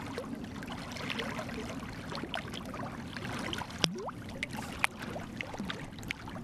Wikwemikong, Ojibwe Reserve, Rocks Hitting Water, Morning